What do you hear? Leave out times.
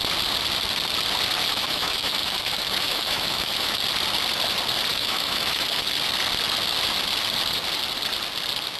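Rain falling steadily on wet asphalt and into a puddle.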